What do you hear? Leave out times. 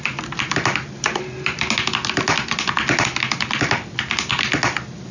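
Fast, continuous typing on a Royal Kludge RK G68 65% mechanical keyboard with stock RK Brown tactile switches lubed with Krytox 205g0, PBT keycaps and a foam-filled, tape-modded case: a rapid, unbroken run of key strokes that pauses briefly a few times.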